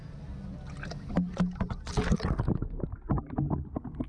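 A freshly caught walleye splashing and slapping the water of an ice-fishing hole as it is released. A loud burst of splashes starts about a second in, and smaller splashes follow, tapering off toward the end.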